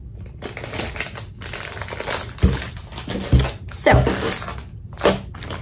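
Plastic packaging bag crinkling and rustling as it is handled, with a few soft knocks in the middle.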